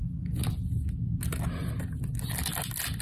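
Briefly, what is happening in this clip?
A foil Yu-Gi-Oh booster pack wrapper being torn open by hand. It starts with a few faint taps.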